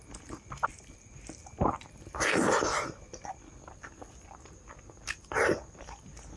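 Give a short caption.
Close-up eating sounds of rice, dal and fried fish eaten by hand: chewing, lip smacks and fingers working rice on the plate, with a few short louder bites.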